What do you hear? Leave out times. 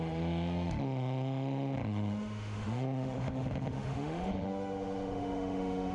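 Hyundai Elantra N's turbocharged 2.0-litre four-cylinder accelerating hard through the gears. The engine note climbs and drops sharply at each quick dual-clutch upshift, several times in a row.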